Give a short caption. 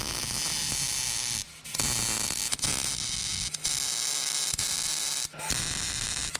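MIG welder arc crackling and sizzling as it lays weld beads on sheet steel. It runs in three or four spells, stopping briefly between them and restarting.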